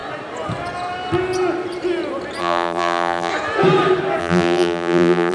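Basketball being dribbled on a hardwood court in a large arena, with voices in the background that grow louder about three and a half seconds in.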